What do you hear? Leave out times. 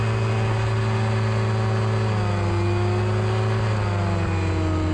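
Engine and propeller of an open-frame ultralight aircraft running in flight, a steady loud drone.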